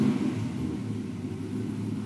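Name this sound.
car engine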